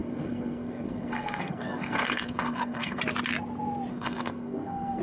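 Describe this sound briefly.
Low-level background.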